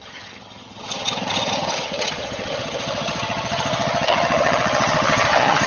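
Motorcycle engine running with a steady, rapid beat, growing louder about half a second in as the bike rides closer, with a couple of sharp clicks near the end.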